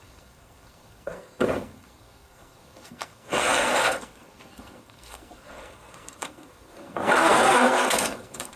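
A CRT television's plastic cabinet scraping and bumping on a metal-topped table as it is shifted and turned over by hand: three short scraping bursts, the last and loudest, with a dull thud, near the end.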